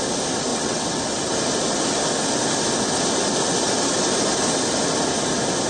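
Rushing, turbulent floodwater: a steady, even rush of noise with no break.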